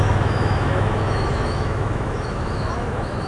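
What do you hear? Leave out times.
Outdoor street ambience.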